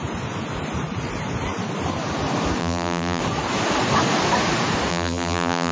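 Pacific Ocean surf breaking and washing up the beach: a steady rush of water that grows louder a little past halfway through as a wave breaks.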